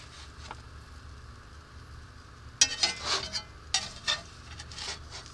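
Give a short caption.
An omelet sizzling steadily in a cast iron skillet on a gas burner.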